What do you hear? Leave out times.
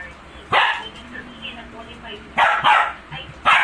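A dog giving a long series of short, sharp play barks in irregular groups of one to three, while roughhousing with a kitten.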